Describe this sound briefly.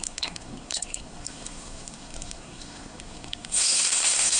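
Bacon frying in a frying pan over a campfire.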